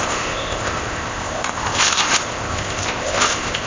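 A few sharp knocks and cracks from a firefighter working at a fire-damaged window frame from a ladder: one right at the start, a quick cluster in the middle, and one more about three and a half seconds in, over a steady low rumble.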